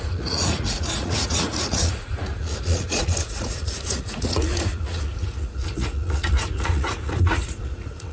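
Kitchen knife sawing through the crisp, roasted skin of a whole duck: faint, repeated short rasping strokes.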